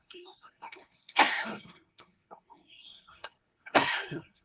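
A person coughing twice, about two and a half seconds apart, with faint clucking of chickens between the coughs.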